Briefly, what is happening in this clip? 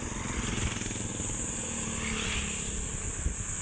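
Motorcycle running steadily at riding speed, heard from the rider's seat as a dense low rumble.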